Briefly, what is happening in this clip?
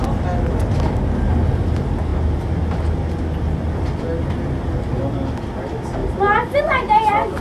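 Steady low rumble of a tram car running, growing gradually quieter.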